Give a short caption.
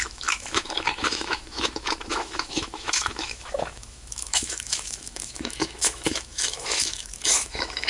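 Close-miked eating: irregular bites and chewing with crunchy, crackling sounds.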